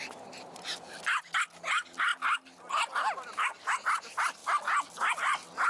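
Small dog barking in a rapid string of high yaps, about three or four a second, starting about a second in.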